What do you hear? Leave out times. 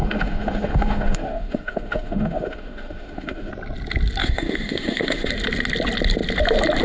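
Underwater sound picked up by a snorkeler's camera: muffled water noise with a steady low drone that wavers slightly in pitch, and scattered sharp clicks.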